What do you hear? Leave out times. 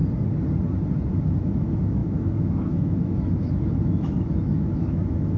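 Steady cabin noise inside a Boeing 767-300ER airliner: an even, low rumble of engines and airflow.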